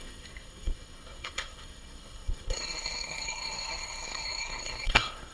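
Mechanical alarm clock bell ringing with a fast, even clatter for about two and a half seconds, starting about two and a half seconds in, then cut off by a sharp knock. A few faint clicks from handling the clock's works come before it.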